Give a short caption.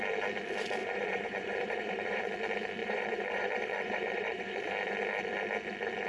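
A steady machine hum with several fixed tones, unchanging throughout.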